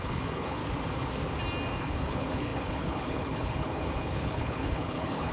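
John Deere combine harvester running steadily while it cuts and threshes wheat, a loud, even mechanical noise.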